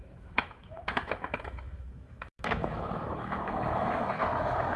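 Skateboard wheels rolling on asphalt: a rough, even rumble that starts about halfway through and grows steadily louder. Before it, a few faint sharp clicks.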